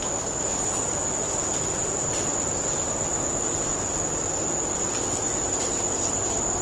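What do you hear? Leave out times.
Steady high-pitched whine of a single insect such as a cicada or cricket, unbroken throughout, over a faint low hiss of forest background.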